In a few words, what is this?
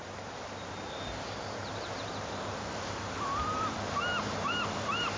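bird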